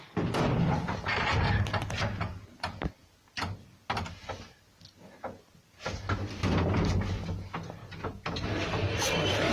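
Clicks, knocks and rattling from an old apartment-block elevator's metal scissor gate and doors being worked, with a quieter stretch in the middle.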